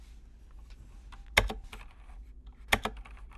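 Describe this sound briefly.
Typing on a computer keyboard.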